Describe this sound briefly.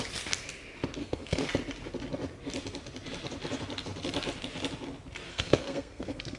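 Pen writing on paper: a run of small irregular scratches and taps as a note is jotted down.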